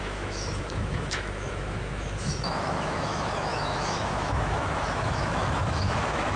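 Birds chirping over faint outdoor background noise, with two short clicks about half a second in. After an abrupt change about two and a half seconds in, a steady noise slowly grows louder as a diesel locomotive approaches in the distance.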